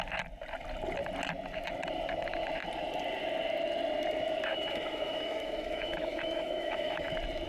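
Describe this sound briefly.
Underwater sound picked up through a camera's waterproof housing.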